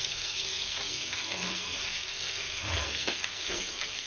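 Steady sizzle of food frying in hot oil in a pan, with a few light knocks of a ladle against the pan about three seconds in.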